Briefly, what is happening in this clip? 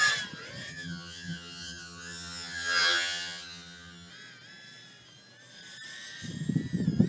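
Brushless motors of a 110 mm micro FPV racing quadcopter whining as it flies, the pitch wavering up and down with the throttle.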